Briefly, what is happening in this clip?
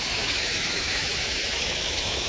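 Steady hissing background noise with no distinct events, the kind picked up outdoors by a clip-on microphone.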